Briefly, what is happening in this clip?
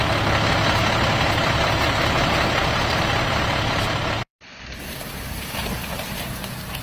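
Fire engine's diesel running steadily, with a low hum underneath.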